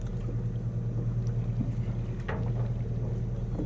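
Party fishing boat's engine running with a steady low hum, with a few short clicks or knocks over it, the clearest about two and a half seconds in.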